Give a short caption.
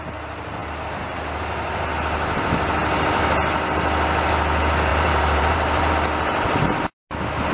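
Diesel multiple unit (NI Railways CAF railcar) with its underfloor diesel engines running.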